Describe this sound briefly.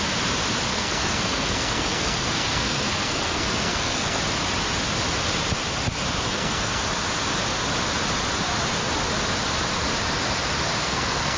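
Waterfall rushing, a loud steady roar of falling water.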